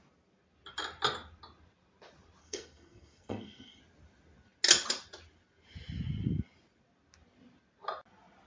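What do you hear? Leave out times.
Kitchen cabinet doors being opened and shut: a string of separate sharp knocks and clacks.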